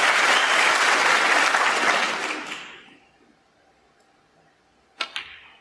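Audience applause that dies away about two and a half seconds in, followed by a few sharp clicks in the quiet.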